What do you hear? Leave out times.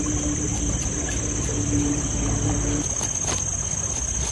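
A steady, high-pitched insect drone, the chorus of a tropical forest.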